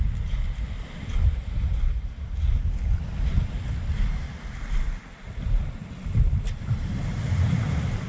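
Wind buffeting the microphone in gusts, over small waves washing up a pebble and coral-rubble shore.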